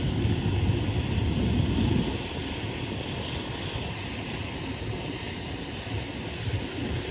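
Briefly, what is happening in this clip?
Blackburn Buccaneer's Rolls-Royce Spey jet engines running steadily at idle on a ground run.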